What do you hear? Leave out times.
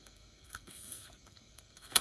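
Pages and plastic pocket sleeves of a ring-binder planner being turned and handled: faint rustling.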